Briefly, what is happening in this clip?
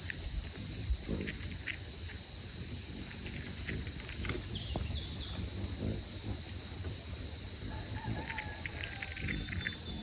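Steady, high-pitched insect trill, faint, with scattered small clicks as a chipmunk picks through and nibbles sunflower seeds in a hand.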